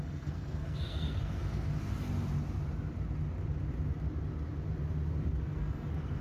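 Steady in-cabin engine and road rumble from a Suzuki car cruising in fourth gear.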